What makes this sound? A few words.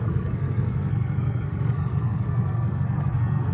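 diesel engine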